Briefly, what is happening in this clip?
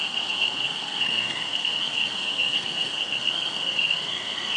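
Summer night chorus of insects: a dense, steady high-pitched trilling.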